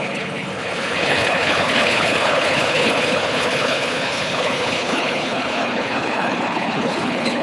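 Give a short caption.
John Deere 9RX four-track tractor's diesel engine running under load as it pulls a V-Ripper subsoiler through the field, with a broad rushing noise over the engine.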